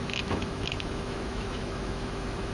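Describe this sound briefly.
Kitchen scissors snipping through the backbone of a small gutted largemouth bass: a dozen or so faint, sharp clicks at irregular intervals, over a faint steady hum.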